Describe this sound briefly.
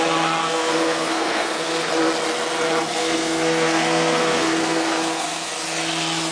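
Cart-mounted industrial electric pressure washer running, its motor and pump giving a steady hum under the loud hiss of the high-pressure water jet blasting marine growth off a fibreglass boat hull.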